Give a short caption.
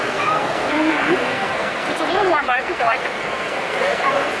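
Crowd babble: many people talking at once in a steady, busy din, with no one voice standing out.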